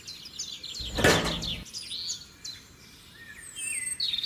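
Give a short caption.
Small birds chirping repeatedly in the background.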